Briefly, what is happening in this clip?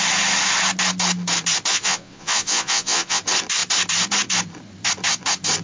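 Airbrush spraying paint through a stencil.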